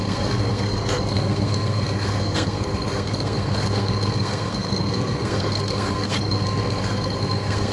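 Electric drill running steadily with a 3.5 mm bit, a constant motor hum with a high whine, as it drills down to a depth stop into a rosewood guitar bridge blank. A few light clicks as the bit cuts.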